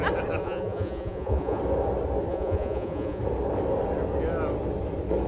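Laughter in short bursts, one at the start and a brief one near the end, over a steady low background rumble.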